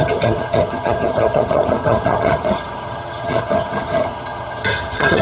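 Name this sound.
juice straining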